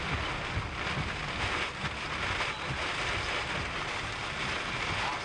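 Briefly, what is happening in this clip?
Heavy wind-driven rain pelting a vehicle's windshield and roof, heard from inside, over a steady low rumble of wind buffeting the vehicle. These are the winds and rain of a rain-wrapped tornado.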